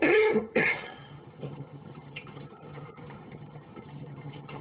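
A man coughs twice in quick succession into his fist, near the start.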